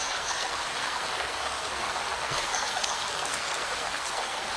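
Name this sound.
river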